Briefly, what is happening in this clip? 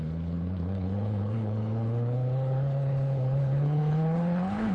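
Off-road buggy's Suzuki Hayabusa motorcycle engine accelerating hard on a flat-out run.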